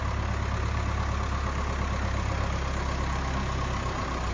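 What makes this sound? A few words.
tractor engine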